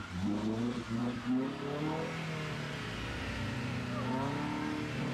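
Offroad 4x4's engine revving hard under load as it drives through deep mud, the pitch surging up and down several times, then held high and slowly rising.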